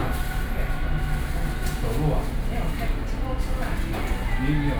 Neihu District - In the restaurant
in the Yoshinoya, Sony PCM D50 + Soundman OKM II